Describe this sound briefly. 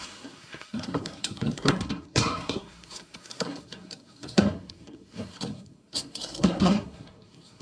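Irregular clicks, knocks and rustling of hands and hand tools working on the wiring inside an HVAC air handler cabinet.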